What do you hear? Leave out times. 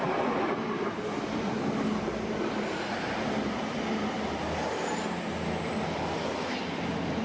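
TransPennine Express Class 802 bi-mode train running into the platform on its diesel engines.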